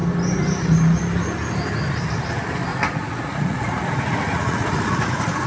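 Tabby cat crunching dry kibble from a bowl, over a steady low hum, with one sharp click a little after halfway.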